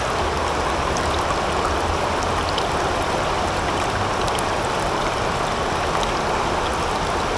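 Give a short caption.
Shallow river water babbling over stones and rocks: a steady rushing with scattered small splashes.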